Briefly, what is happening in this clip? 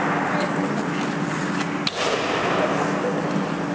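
Ice hockey play in an indoor rink: a steady scraping of skate blades on the ice over a low, steady hum, with a few sharp clacks from sticks and puck.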